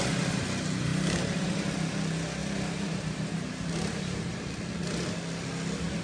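Small petrol go-kart engines running steadily as karts lap the track, a steady engine drone with a few brief noises over it.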